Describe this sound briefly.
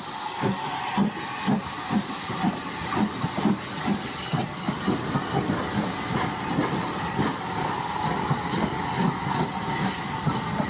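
GWR 1600 class pannier tank steam locomotive pulling away, its exhaust beating regularly with a hiss of steam.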